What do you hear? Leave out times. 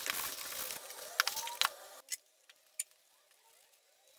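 A stiff glue brush scrubbing contact cement onto fabric: scratchy strokes with a few sharp knocks.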